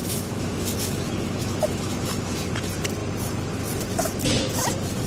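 English bulldog puppy playing with a toy bone, giving a few short rising squeaks, the loudest two close together near the end, over soft scuffing on the blanket.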